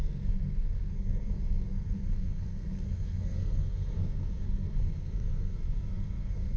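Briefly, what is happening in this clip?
Steady low rumble of a car's engine and tyres on a snowy road, heard from inside the cabin while driving.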